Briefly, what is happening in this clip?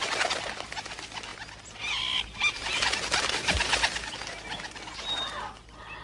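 Birds calling in short repeated chirps, with wing flaps.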